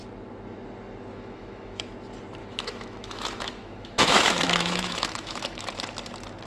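Plastic candy bag crinkling loudly as a hand grips and handles it, starting about three and a half seconds in; before that only faint room hum with a few light clicks.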